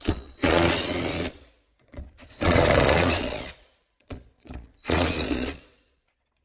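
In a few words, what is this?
cordless drill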